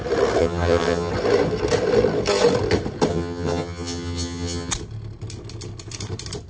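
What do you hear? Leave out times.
Two Beyblade spinning tops, Vanish Fafnir against a red Beyblade, are launched into a clear plastic stadium with a sudden loud start. They spin with a steady whirring rattle and scrape on the plastic floor, with a few sharp clacks as they hit each other.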